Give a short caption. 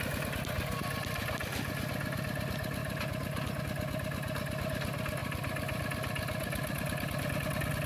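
Kubota single-cylinder diesel engine of a two-wheel walking tractor running steadily under load as it pulls cage wheels and a harrow through paddy mud, with sharp metallic clanks now and then.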